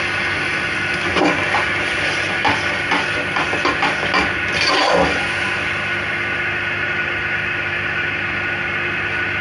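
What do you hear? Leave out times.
A metal spoon stirs and scrapes thick grated carrots cooking in ghee around a pressure-cooker pot, with scattered scrapes and knocks against the pot over a steady low sizzle.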